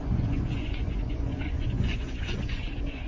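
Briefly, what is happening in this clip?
Bicycle ridden along a rough dirt path: a steady low rumble of tyres and wind on the microphone, with frequent small clicks and rattles as the bike jolts over the ground.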